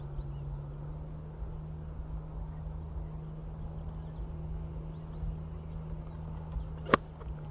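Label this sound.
golf shot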